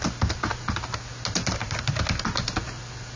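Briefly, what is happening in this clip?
Typing on a computer keyboard: runs of quick keystrokes with a couple of short pauses, over a steady low hum.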